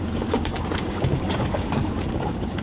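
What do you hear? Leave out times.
A crab and lobster pot, a steel frame wrapped in rope with netting, being hauled up over the side of a small boat.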